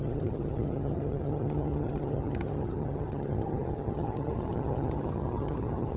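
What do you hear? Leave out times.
Steady low rumble of snowstorm wind, with a faint whistle that swells and fades. Scattered sharp crackles and pops of a wood fire sit over it.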